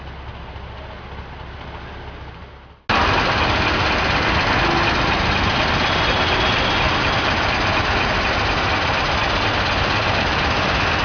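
Road traffic: a low rumble of engines, which at about two and a half seconds in jumps abruptly to a loud, steady din of traffic noise.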